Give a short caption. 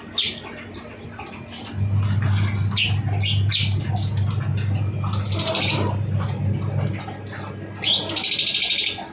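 Small aviary parrots chirping: short, sharp high calls scattered through.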